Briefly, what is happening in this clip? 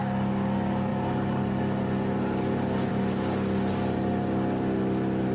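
Outboard motor of a wooden fishing pirogue running steadily at one unchanging pitch while the boat is under way.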